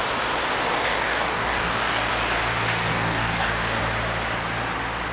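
Road traffic noise with a steady low engine hum that grows stronger about two seconds in.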